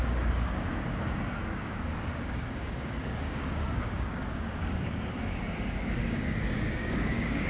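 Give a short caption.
Town-centre street traffic with a double-decker bus passing close by.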